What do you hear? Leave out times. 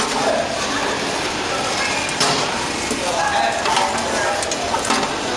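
Stainless-steel popcorn machine kettle being tipped to dump a freshly popped batch: popcorn rustling and spilling onto the cabinet floor, with a series of sharp metal clanks and knocks from the kettle and its dump handle, over a steady hiss.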